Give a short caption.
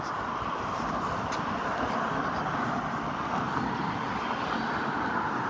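Steady road traffic noise, with no single event standing out.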